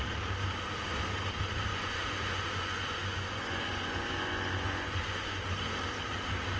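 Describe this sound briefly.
Motorcycle riding at road speed, its engine running steadily under heavy wind rush on the rider's microphone.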